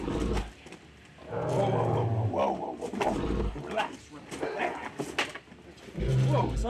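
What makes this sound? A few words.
growl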